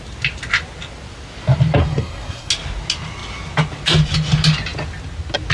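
Scattered light clicks and taps of hands handling a plastic robot vacuum chassis and a tool, with a few soft knocks.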